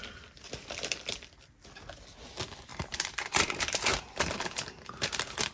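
Small clear plastic zip bags crinkling and rustling as they are handled, in irregular crackles that get busier about halfway through.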